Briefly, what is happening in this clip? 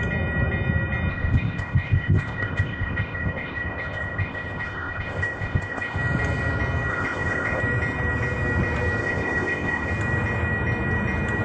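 Railway level crossing warning bells ringing steadily while a diesel train approaches, its rumble growing under the bells.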